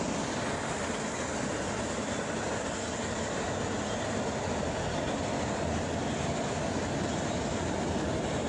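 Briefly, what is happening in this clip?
Freight cars of a CSX train rolling past close by: a loud, steady noise of steel wheels running on the rails.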